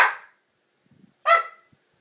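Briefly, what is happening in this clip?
Dog barking.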